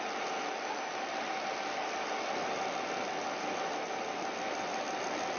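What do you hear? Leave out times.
Gear hobbing machine cutting teeth into cast (MC) nylon gear blanks: a steady machine hum with a constant tone under the scraping hiss of the hob shearing off plastic chips.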